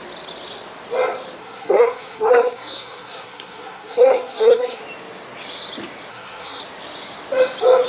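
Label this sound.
animal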